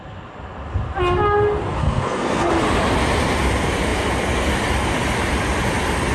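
LNER Azuma high-speed train sounding a short two-note horn blast, low then higher, about a second in. It then passes through the station at speed with a loud, steady rush of wheels and air.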